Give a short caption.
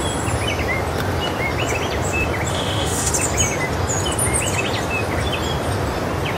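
Outdoor forest ambience.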